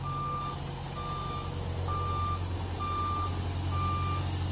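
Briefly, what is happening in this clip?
Peterbilt 379 semi-truck's diesel engine running steadily as it backs up.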